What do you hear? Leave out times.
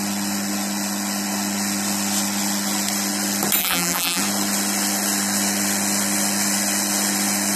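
Hot air rework station blowing onto the graphics card's VRM to desolder the burnt IR3553M MOSFET: a steady airflow hiss over a low hum.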